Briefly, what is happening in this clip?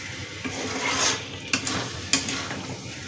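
Metal spatula stirring chicken curry in a metal kadai over a gas flame, scraping against the pan at irregular moments while the thick masala sizzles.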